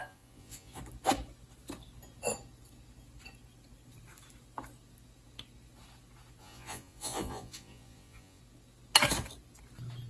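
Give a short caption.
Breadcrumb-coated pork cutlets shallow-frying in hot oil.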